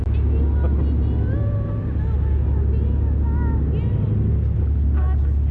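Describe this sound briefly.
Passenger boat's engine droning steadily while under way at speed, a constant low hum under the rush of the wake, with voices over it.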